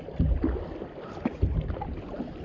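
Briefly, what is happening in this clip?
Kayak paddle strokes, the blades dipping and splashing through pond water stroke after stroke at a hard racing pace.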